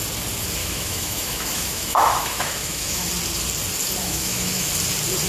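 Chicken simmering in a milk sauce in a cast-iron skillet: a steady soft sizzle and bubbling. A single sharp knock or clink about one and a half seconds in.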